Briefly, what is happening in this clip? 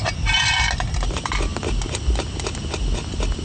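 Portable gas stove.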